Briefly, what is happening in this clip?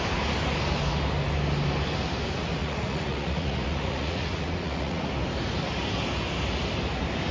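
Steady jet aircraft noise across an airport apron, an even rushing din with a low rumble that swells and eases slightly.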